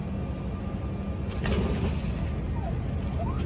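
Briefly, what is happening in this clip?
Steady cabin rumble of a passenger airliner landing, engine and airflow noise with a faint steady whine.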